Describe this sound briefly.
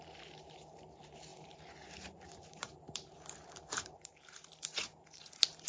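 Hands stretching, folding and squeezing clear green slime, which gives off sticky crackles and small wet pops all through.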